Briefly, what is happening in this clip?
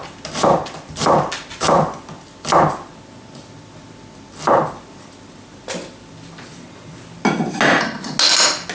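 A cleaver chopping an onion on a wooden chopping block.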